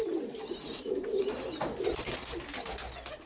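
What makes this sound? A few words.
pigeon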